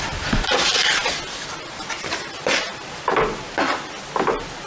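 Hands working soft bread dough on a floured wooden board: a brushing rub about a second in, then several short, soft pats and taps as the dough is set down and smoothed.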